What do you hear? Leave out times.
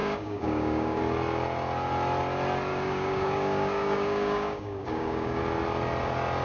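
C5 Corvette Z06's LS6 V8 race engine heard from inside the cockpit at racing speed.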